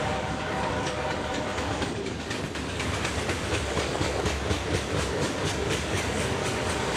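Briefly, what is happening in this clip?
Freight train's covered hopper cars rolling past, their steel wheels clacking over the rails.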